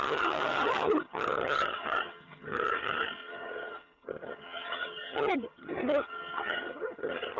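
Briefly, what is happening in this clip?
A hog squealing loudly and over and over while held by catch dogs.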